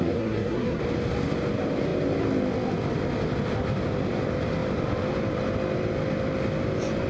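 Motorcycle engine running at a steady cruise, a held engine note under a constant rush of wind and road noise on the bike-mounted microphone.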